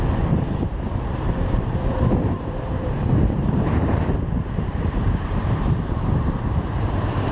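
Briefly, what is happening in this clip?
Motorcycle engine running under way on the road, with heavy wind noise on the microphone.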